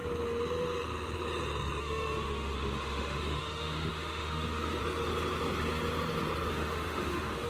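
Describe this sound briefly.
Kubota M6040 SU tractor's diesel engine running steadily under load as it pulls a rotary tiller through wet paddy mud, with slight rises and falls in engine note.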